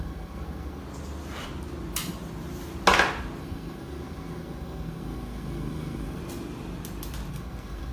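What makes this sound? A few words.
guitar string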